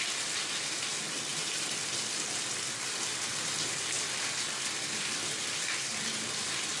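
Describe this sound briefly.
Rainwater overflowing a gutter and pouring into grass, a steady splashing with rain falling around it.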